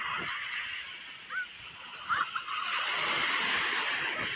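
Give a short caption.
Steady hiss of surf and wind on a beach.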